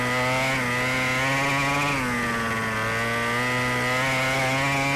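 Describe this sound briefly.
Two-stroke petrol engine of a 1/5-scale Baja RC buggy, heard from a camera mounted on the car, revving up and down again and again as it drives.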